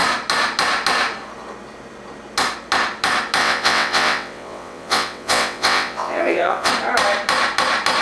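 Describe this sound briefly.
Claw hammer tapping lightly on the rim of a cut-down aluminum drink can, working the lip in over an aluminum ring.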